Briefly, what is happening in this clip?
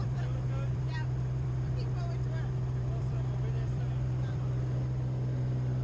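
Single-engine light aircraft's piston engine and propeller running steadily, heard inside the cabin as a loud, even drone.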